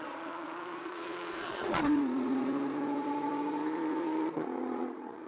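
Lamborghini Huracán Performante Spyder's V10 engine accelerating hard, its pitch rising. About one and a half seconds in there is an upshift with a sharp crack, and the pitch drops. It then climbs again more slowly in the next gear, and the sound cuts off abruptly near the end.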